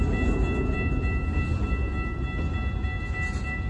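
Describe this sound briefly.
Freight locomotive horn with several chime tones.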